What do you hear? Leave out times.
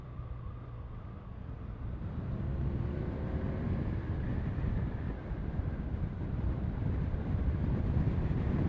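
BMW R1200RT boxer-twin engine under a rider's acceleration.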